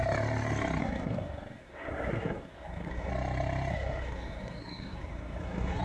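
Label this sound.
tiger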